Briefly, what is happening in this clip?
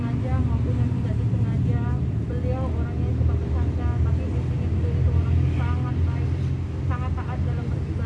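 Indistinct voices of several people talking in the background, over a steady low rumble.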